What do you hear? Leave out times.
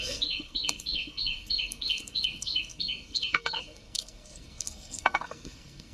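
Domestic hens clucking now and then in short calls.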